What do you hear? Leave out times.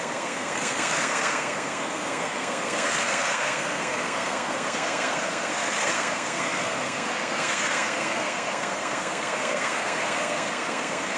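Steady rushing water.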